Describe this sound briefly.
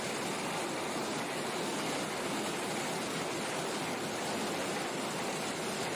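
Diesel-hauled container freight train approaching and passing.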